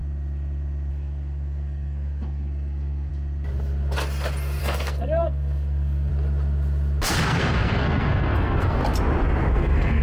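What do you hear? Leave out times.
A steady low engine drone.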